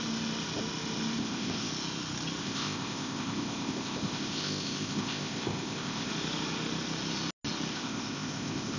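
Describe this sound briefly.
Small petrol engine of a concrete poker vibrator running steadily at full speed, driving the vibrator's flexible shaft.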